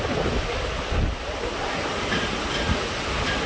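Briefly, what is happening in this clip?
Category 4 hurricane eyewall winds blowing with driving rain: a steady, loud rushing noise that rises and falls in gusts.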